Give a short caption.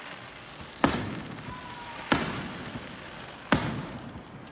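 Aerial fireworks shells bursting overhead.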